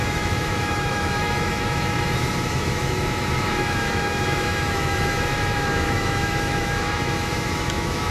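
A quadcopter camera drone in flight: the steady whine of its propellers, several pitches sounding together.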